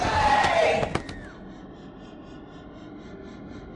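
A loud scream falling in pitch, over a held high tone, cut off sharply about a second in. Then a quieter steady drone with a soft, even pulse.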